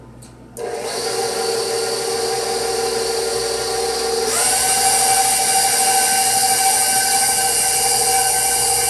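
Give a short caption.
A KitchenAid Professional bowl-lift stand mixer whining steadily as its flat beater mixes thick pound cake batter.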